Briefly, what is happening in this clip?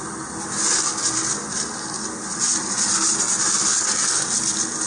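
A tissue rustling and rubbing along a model rocket's body tube as excess wet glue is wiped away.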